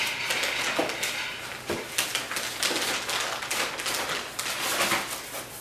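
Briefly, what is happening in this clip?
Clear plastic packaging bag crinkling and rustling as it is handled and opened.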